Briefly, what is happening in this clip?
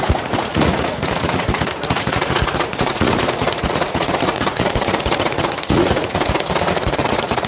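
A ground-laid chain of firecrackers (a San Severo-style batteria) going off in a fast, unbroken crackle of bangs like machine-gun fire.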